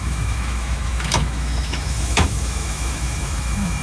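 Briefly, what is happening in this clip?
Steam locomotive 25-026 heard from inside its cab while shunting.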